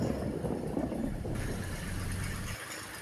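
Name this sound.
tractor engine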